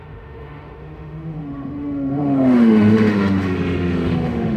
Donington Park Circuit, Derby, United Kingdom - British Motorcycle Grand Prix 2004 ... free practice ...
British Motorcycle Grand Prix 2004 ... free practice ... part one ... one point stereo mic to minidisk ...
24 July 2004